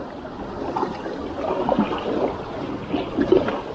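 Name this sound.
sea waves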